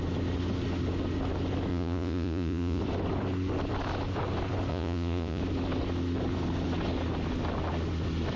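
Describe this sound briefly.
Motorcycle engine running steadily at low speed, a constant low hum, with wind rushing over the microphone.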